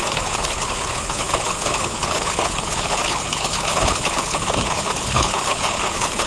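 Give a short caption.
Rain pattering on a car's windshield and body, heard from inside the car, many faint ticks over a steady hiss.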